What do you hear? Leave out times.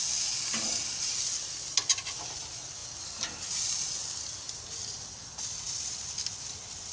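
Bell pepper strips sizzling on a hot grill as they are laid on it, a steady hiss that swells now and then. A few sharp clicks of metal tongs are heard.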